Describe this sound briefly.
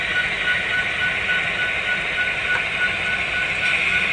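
Model trains running on a layout: a steady whirring hiss of small locomotive motors and wheels rolling on the rails.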